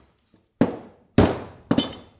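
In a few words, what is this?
hammer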